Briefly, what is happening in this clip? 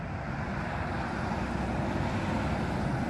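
Articulated city bus engine running amid street traffic noise, a steady rumble that swells and fades in long waves.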